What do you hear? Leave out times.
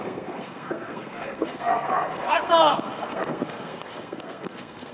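People's voices calling out at a football match.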